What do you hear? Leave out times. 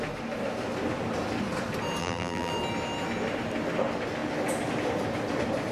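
Stockholm metro train running in the station: a steady rumble of wheels on rails.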